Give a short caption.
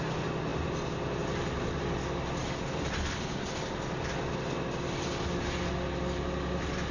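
Cummins ISL-G natural-gas engine and Allison B-400R automatic transmission of an Orion VII NG CNG transit bus, heard from inside the passenger cabin as the bus drives. The engine's steady drone shifts in pitch a couple of times along the way.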